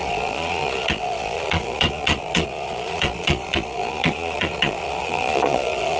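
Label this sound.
hammer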